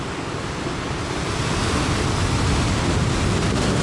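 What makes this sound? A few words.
ocean waves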